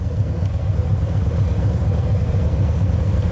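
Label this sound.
motorcycle engine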